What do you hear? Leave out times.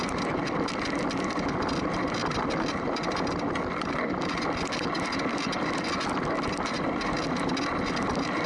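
An engine running steadily at an even speed, with no change in pitch or loudness.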